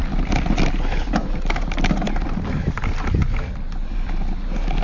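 Specialized Stumpjumper Evo mountain bike being ridden over a rough trail, picked up by a handlebar-mounted camera: a steady low rumble of wind and tyres with frequent sharp clicks and rattles from the bike.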